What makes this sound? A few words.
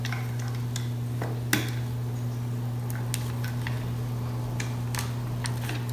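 plastic fitting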